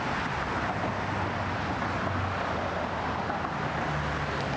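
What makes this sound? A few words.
road traffic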